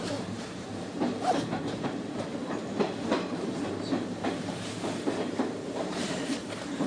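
Izu-Hakone Railway 3000-series electric train running, its wheels clacking irregularly over rail joints and a set of points, over a steady low running hum.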